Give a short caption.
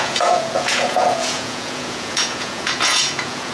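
Metal bike steering parts clinking and clicking together as they are fitted by hand.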